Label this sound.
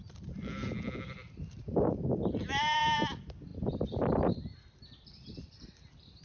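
sheep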